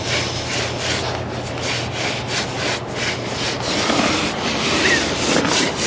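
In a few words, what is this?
sponge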